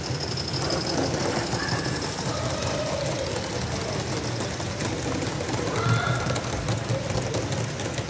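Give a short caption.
Live steam model of a German class 52 locomotive running along its track with a train of freight wagons: a steady rumble of wheels on the rails with a hiss.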